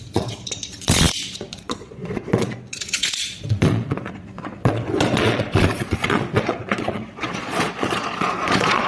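Handling noise of a small cardboard box being opened by hand: flaps and lid scraping, tapping and clicking, with one sharp crack about a second in. Near the end, a clear plastic bag of circuit boards and wires is handled and rustles.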